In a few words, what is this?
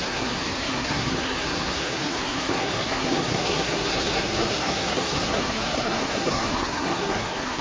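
waterfall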